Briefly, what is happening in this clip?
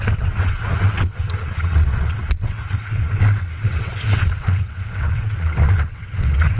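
Whitewater rushing under a surfboard riding a breaking wave, with heavy wind rumble on a board-mounted action camera and spray ticking against its housing.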